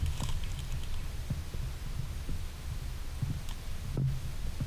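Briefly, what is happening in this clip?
Footsteps through grass, coming as irregular dull thuds over a low rumble on the camera's microphone.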